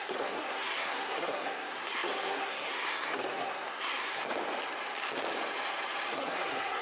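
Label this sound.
fountain firework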